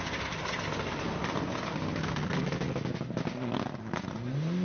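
Rally car engine running hard at high revs through a tight hairpin, with many sharp cracks and pops, and the engine note rising and falling near the end.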